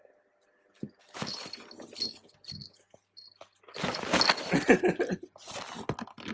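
Fabric cat play tunnel rustling and crinkling in irregular bursts as a hand, a cat and a wand toy move through it, loudest about halfway through.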